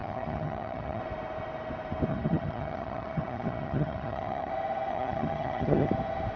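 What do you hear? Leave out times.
An electric train approaching along the line toward a station platform, heard as a steady mid-pitched hum with scattered low thumps.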